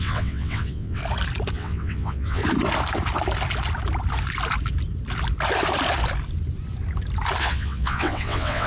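Shallow muddy water splashing and sloshing as hands grope through it for fish, in irregular bursts, the loudest about two and a half and five and a half seconds in, over a steady low rumble.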